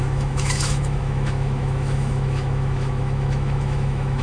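Steady low hum of a car idling, heard from inside the cabin, with a brief crunch of a bite into a breaded chicken finger about half a second in.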